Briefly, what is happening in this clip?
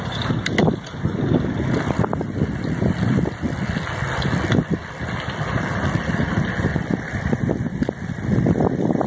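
Wind buffeting the microphone of a handheld camera on a moving bicycle: a gusty low rumble that rises and falls, with the bike's tyres rolling on asphalt beneath it.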